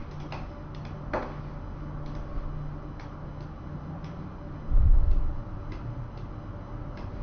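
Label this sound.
computer mouse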